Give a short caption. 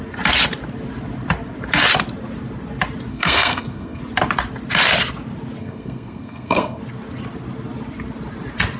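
Potato being pushed down through the small fry-cutting blade of a plastic mandolin slicer, stroke after stroke.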